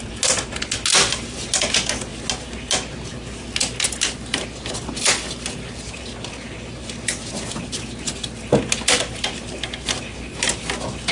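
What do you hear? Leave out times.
Scattered clicks, taps and light knocks of rubber hoses, plastic lines and connectors being handled and pushed aside in a van's engine bay.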